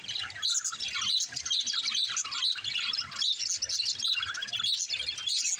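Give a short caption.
A flock of budgerigars chattering and warbling, many high-pitched chirps and twitters overlapping without pause.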